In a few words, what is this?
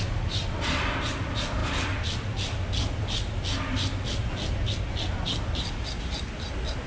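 fish scaler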